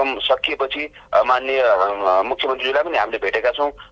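Speech only: a man talking, with a brief pause about a second in.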